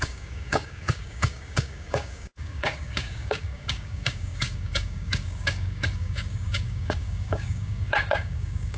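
Wooden pestle pounding green chilies and shallots in a wooden mortar: a steady rhythm of dull knocks, about three a second, ending with two louder knocks near the end.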